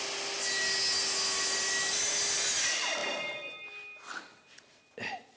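Plunge-cut track saw running along its guide rail, its blade cutting through a pine skirting board to make the 45-degree corner cut. After about three seconds the cut ends and the motor winds down, falling in pitch, followed by two short knocks near the end.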